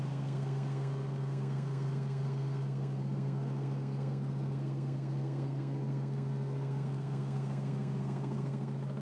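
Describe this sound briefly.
Robinson R44 helicopter heard from inside the cabin while descending on approach to land: a loud, steady drone built on a constant low hum that holds one pitch.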